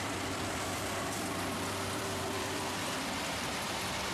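Yanmar AW82 rice combine harvester running steadily while cutting and threshing, a continuous mechanical drone. Its low hum shifts about three seconds in.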